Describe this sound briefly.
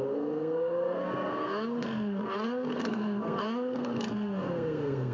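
BMW M5 E60's V10 with an Eisenmann Race Exhaust, revved while standing.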